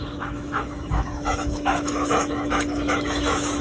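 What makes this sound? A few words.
dog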